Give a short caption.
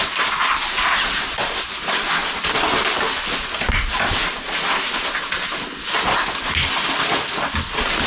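Rubber ice cleats with metal studs being stretched and pulled over rubber boots.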